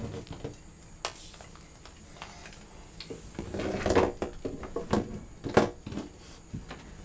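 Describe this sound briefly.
Coil of clear plastic water hose being handled and uncoiled: rubbing, rustling and scattered clicks of plastic.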